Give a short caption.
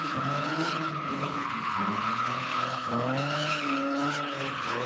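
Car drifting: tyres squealing steadily while the engine revs up and down.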